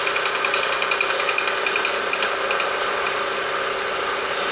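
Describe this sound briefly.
Vertical milling machine running as a ball end mill is fed down into the edge of a round bar, cutting a half-hole for a bolt-hole pattern. The spindle gives a steady hum, with a fast, light ticking from the cut that comes and goes.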